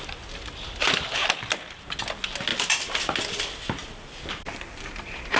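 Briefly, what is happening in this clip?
Scattered sharp cracks and clicks of airsoft gunfire and BBs striking wood.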